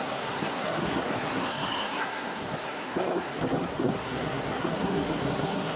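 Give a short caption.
Steady rush of ocean surf washing onto a sandy beach.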